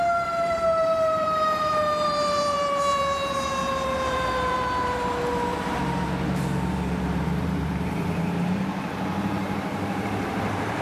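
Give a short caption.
Fire engine sirens.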